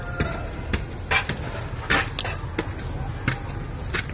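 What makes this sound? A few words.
rooster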